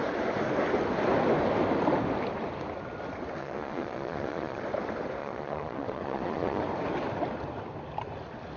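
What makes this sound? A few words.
ocean waves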